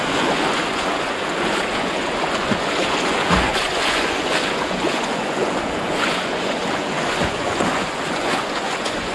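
River water rushing and splashing around a kayak on a rapid, with wind buffeting the microphone. A thump about three and a half seconds in.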